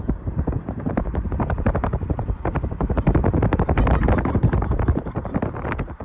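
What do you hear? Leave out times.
Wind buffeting a phone's microphone at the open window of a moving car, heard as a low rumble full of rapid, irregular crackling pops.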